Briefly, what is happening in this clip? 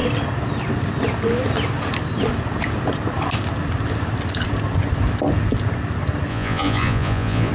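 A ladle stirring sliced bamboo shoots through broth in a metal pot. It makes scattered clinks and knocks against the pot, with the sharpest knock late on.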